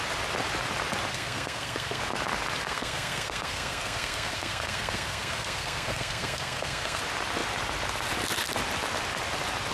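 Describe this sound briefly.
Steady rain falling on forest foliage, with many sharp ticks of large drops striking close by.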